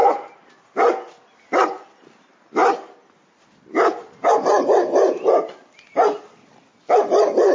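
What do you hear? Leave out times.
A dog barking over and over, in quick runs of several barks with short pauses between.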